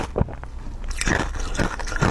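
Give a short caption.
Matcha ice being bitten and chewed: a quick, continuous run of sharp crunches as the frozen pieces break between the teeth.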